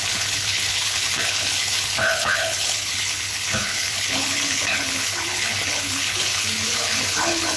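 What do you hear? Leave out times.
Fish sizzling as it fries in oil and sauce in a nonstick pot, with the clicks and scrapes of tongs turning the pieces.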